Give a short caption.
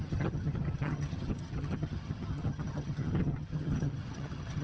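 Wind buffeting the microphone on the open top deck of a moving bus, over the bus's running noise.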